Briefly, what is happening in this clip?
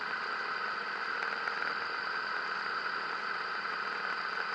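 Harley-Davidson V-twin motorcycle engine running under way, under a steady rush of wind noise.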